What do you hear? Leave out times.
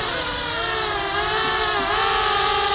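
Swellpro SPRY+ waterproof quadcopter drone flying overhead.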